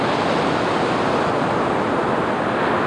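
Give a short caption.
Ocean surf washing onto a sandy beach.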